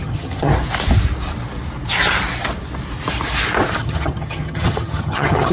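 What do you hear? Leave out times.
A large folded paper map being unfolded by hand.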